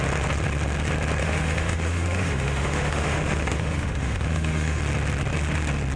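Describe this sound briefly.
Honda XR650R's single-cylinder four-stroke engine running as the bike is ridden, its pitch stepping up and down with throttle and gear changes.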